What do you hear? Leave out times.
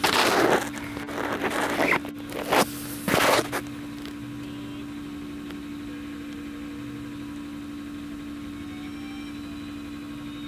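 Steady low hum of the Scania aerial ladder truck's engine running the ladder's hydraulics while the boom moves.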